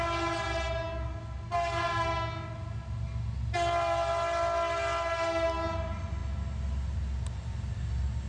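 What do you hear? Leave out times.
BNSF coal train's lead SD70MAC locomotive sounding its air horn for a grade crossing: a long blast, a short one.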